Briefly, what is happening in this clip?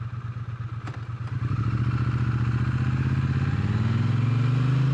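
Triumph Bonneville T100 parallel-twin engine idling at a stop.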